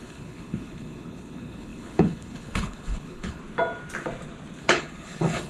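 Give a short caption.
Sandwiches frying in a cast-iron skillet with a faint, steady sizzle.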